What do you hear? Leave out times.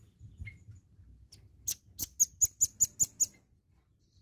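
Velvet-fronted nuthatch calling: a few faint single chirps.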